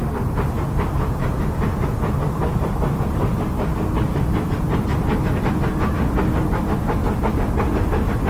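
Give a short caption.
Narrow-gauge steam locomotive approaching, its running noise slowly growing louder.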